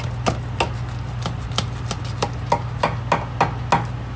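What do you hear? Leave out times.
A serrated pizza knife cutting a slice of pizza bake in a metal baking pan.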